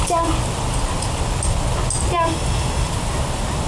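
Speech: a woman twice gives a dog the command "down", about two seconds apart, over a low steady rumble.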